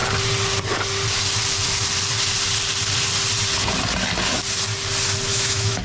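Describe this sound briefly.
Chopped onion and garlic sizzling in a frying pan, stirred and scraped with a wooden spatula.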